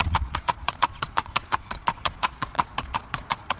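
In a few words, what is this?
horse hooves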